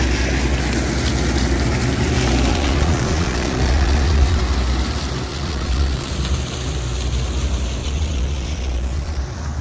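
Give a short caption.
Outdoor town street ambience: a steady rumbling rush of noise with no clear single source.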